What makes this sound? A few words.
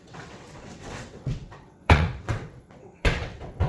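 electric drill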